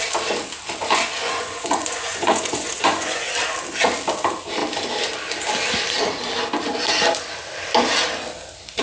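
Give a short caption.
Poha dosa sizzling and crackling on a hot tawa, a steady hiss with many small pops.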